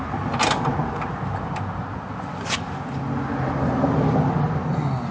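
Lawn tractor's Kohler Command engine running steadily, with two sharp clicks about a half and two and a half seconds in; the running dies away at the very end.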